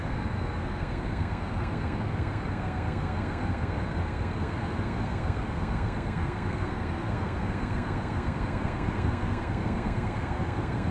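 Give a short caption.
Steady drone of bulk-cargo handling machinery: the sugar discharge hopper, its conveyor and the ship's grab crane running, with a thin high whine over it.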